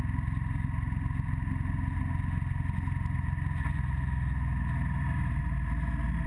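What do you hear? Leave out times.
Steady running noise of a moving road vehicle: a continuous low rumble with a held engine hum.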